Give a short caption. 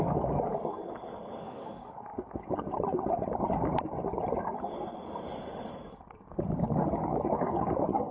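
Scuba diver breathing underwater through a demand regulator.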